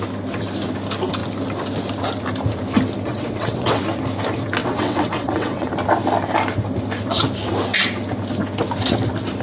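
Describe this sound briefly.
French Bulldog puppies suckling at their mother's teats: a continuous patter of small wet sucking and smacking clicks.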